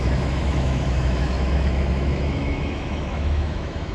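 Steady low rumble of a running vehicle engine, easing off slightly near the end.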